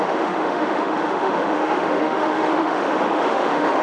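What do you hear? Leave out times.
Steady in-cabin tyre and engine noise of a car with a 1.9 diesel engine cruising along an open road, the level unchanging throughout.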